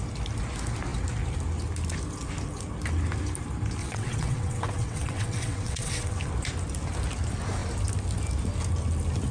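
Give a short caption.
Wood fire crackling in a steel fire pit, with scattered sharp pops over a low steady rumble.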